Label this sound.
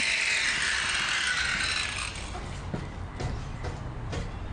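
power saw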